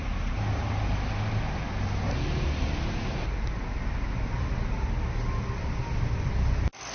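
Steady outdoor background noise with a low rumble, like distant road traffic. It drops out for an instant near the end at an edit, then carries on.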